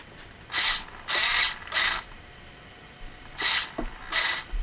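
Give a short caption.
Steering servo of a Redcat Blackout SC RC truck whirring in short bursts as the front wheels are steered back and forth, with its servo saver just pressed back together. After a few light clicks.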